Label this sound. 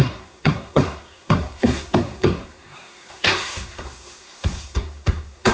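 hand knocking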